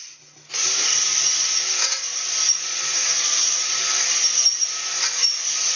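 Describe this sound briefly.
Cordless drill running on the top of an engine block: a couple of short runs.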